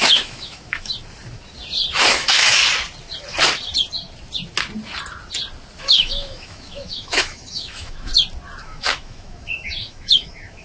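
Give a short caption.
Leafy drumstick (moringa) branches rustling.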